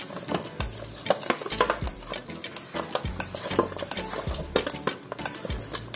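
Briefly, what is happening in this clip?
Wooden chopsticks stirring and tossing marinated duck pieces in a stainless steel bowl, with frequent irregular clicks and scrapes of the chopsticks against the metal.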